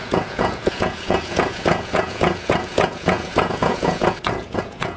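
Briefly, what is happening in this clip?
Wooden spoon stirring and scraping food frying in a nonstick wok, with a steady sizzle underneath.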